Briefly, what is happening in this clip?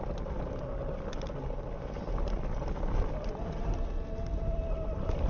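Bafang BBSHD mid-drive e-bike motor whining steadily under power over a low rumble.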